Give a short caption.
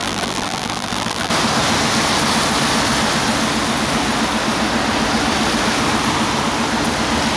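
Traffic on a rain-soaked road: a steady hiss of tyres on wet asphalt from passing cars and buses, with a Scania OmniLink city bus pulling in to the stop.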